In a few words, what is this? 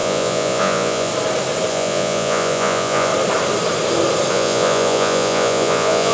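background noise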